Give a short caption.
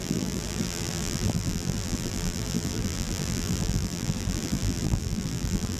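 Wind buffeting the microphone, a heavy fluctuating rumble over a steady rushing hiss.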